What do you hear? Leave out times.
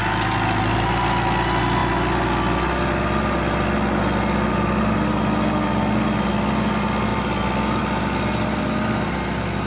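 Mercedes-Benz MB-trac 900 turbo's turbocharged six-cylinder diesel running under load while pulling a tine cultivator through stubble.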